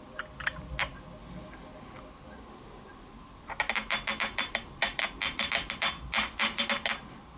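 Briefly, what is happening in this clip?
Light, sharp clicking of small glass on glass as the oil bottle is handled against the diffuser's glass reservoir while it is emptied. A few faint scattered ticks.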